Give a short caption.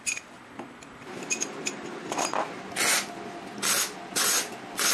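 Bench drill press running and boring through steel bar, its motor whining while the bit grinds.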